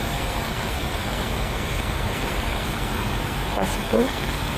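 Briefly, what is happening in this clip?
Steady hiss of chicken and vegetables cooking in a pot on the stove.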